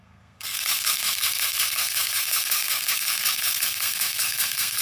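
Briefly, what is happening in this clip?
Battery-powered M74DP mini airsoft AEG firing on full auto.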